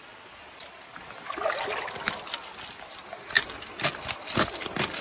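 Small splashes and drips of water from a trout in a rubber landing net dipped into shallow river water: a run of short irregular splashes starting about a second in.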